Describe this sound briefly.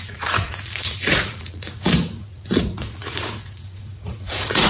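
Hands squeezing and kneading a large mass of glossy slime, giving irregular wet squishes and crackles as it is folded and pressed.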